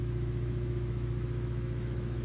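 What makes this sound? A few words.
excavator engine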